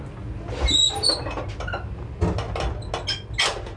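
A train washroom door being opened: a brief squeal about a second in, then several clicks and knocks of the door and its latch, over the steady low rumble of the moving coach.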